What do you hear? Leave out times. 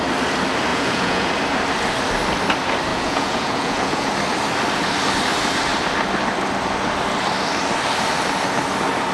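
Shantui crawler bulldozer's diesel engine running steadily under load as it pushes dirt, with the clatter of its steel tracks.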